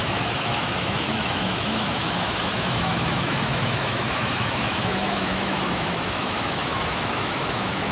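Steady rush of a rain-swollen jungle waterfall and stream, muddy water pouring over a concrete weir and cascading down rocks.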